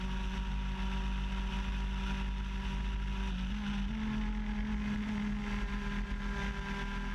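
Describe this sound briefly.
Two-stroke shifter kart engine running hard at high revs, heard onboard.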